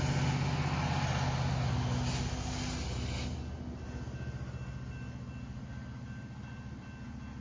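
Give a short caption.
Freight train of loaded tank cars rolling past a grade crossing, wheels running on the rails.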